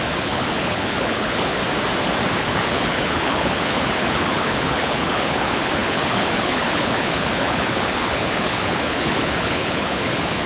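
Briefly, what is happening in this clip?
Steady rushing of a fast whitewater mountain river in the gorge below.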